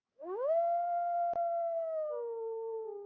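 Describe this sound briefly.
Wolf howl played by Google Search's 3D wolf model.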